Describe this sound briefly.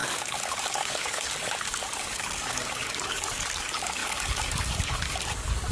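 Spring water trickling and splashing off a makeshift bark spout into a muddy pool, with small clicks and knocks as hands handle the wet wood.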